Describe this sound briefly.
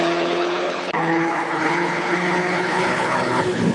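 Race cars' engines held at high revs under full throttle as they climb.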